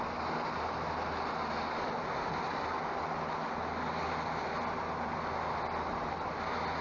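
A boat's engine running with a steady low drone while the boat trolls under power, under the rush of water churning in its wake and wind buffeting the microphone.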